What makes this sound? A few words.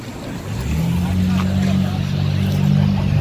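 vehicle engine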